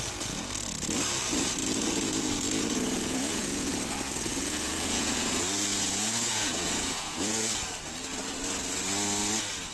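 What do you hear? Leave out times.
Dirt bike engine running hard under changing throttle, its pitch rising and falling again and again as the rider accelerates, backs off and shifts.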